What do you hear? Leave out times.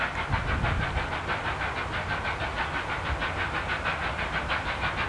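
Steam locomotive 3801, a 38 class Pacific, working hard as it approaches: its exhaust beats grow louder and come in a steady rhythm.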